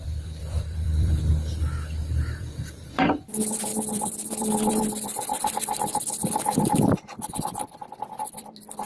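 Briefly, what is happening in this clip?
Hand file rasping over the edges of a metal sword guard clamped in a vise, stroke after stroke, in short segments that cut off abruptly.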